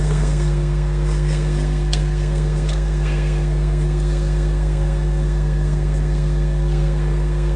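Steady low electrical hum, with a few faint clicks about one and a half and two and a half seconds in.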